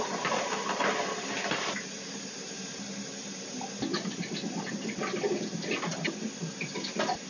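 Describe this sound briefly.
Dirty hydronic boiler water running from a drain hose into a plastic bucket, draining the system after a week of chemical cleaning.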